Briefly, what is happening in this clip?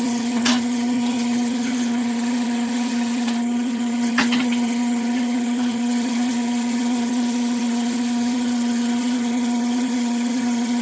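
Hot air rework station blowing hot air onto a circuit board to desolder a surface-mount voltage regulator: a steady hiss of air over a steady hum, with a few faint clicks.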